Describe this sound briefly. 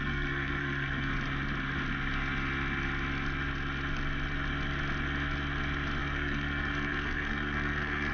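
Vehicle engine pulling along a country lane.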